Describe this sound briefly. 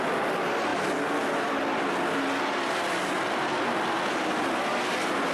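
A pack of winged sprint cars racing on a dirt oval, their V8 engines running hard without a break, the pitch rising and falling as the cars go through the turns.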